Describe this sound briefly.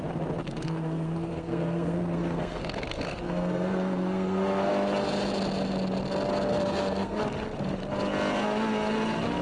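Honda K20 four-cylinder engine in a track-prepared Civic EG with an aftermarket header and cat-back exhaust, heard from inside the cabin at racing speed. The engine note falls away and climbs again several times through braking and gear changes.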